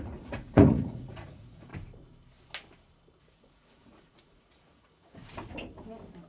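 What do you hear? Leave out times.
A horse's hooves stepping on a trailer floor.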